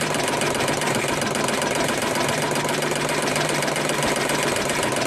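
Schiffli embroidery machine running at a steady pace: a fast, even mechanical clatter over a constant hum.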